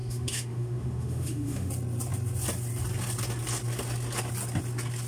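Meat broth simmering in a large wok, its bubbles popping in small irregular crackles over a steady low hum. A single sharp knock near the end.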